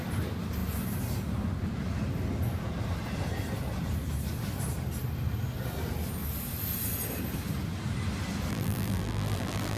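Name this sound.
freight train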